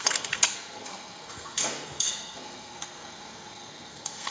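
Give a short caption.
Automatic loading machine setting short metal cylinders into a slotted steel jig.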